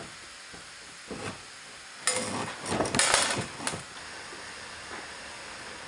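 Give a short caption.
Workshop sounds during steam-bending preparation of oak. A steady hiss of steam comes from a steam generator.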